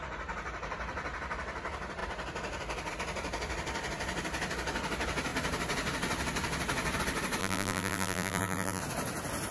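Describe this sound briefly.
Steam locomotive 3526 hauling a heritage passenger train along the line.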